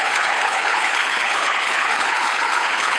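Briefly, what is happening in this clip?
Audience applauding steadily and densely, with a few voices calling out over the clapping.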